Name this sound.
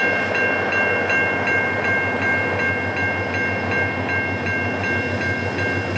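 level crossing bell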